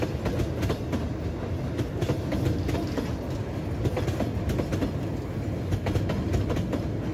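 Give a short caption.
Empty railway tank cars of a freight train rolling past close by: a steady rumble of steel wheels on rail, with a constant clatter of clicks as the wheels pass over the rail joints.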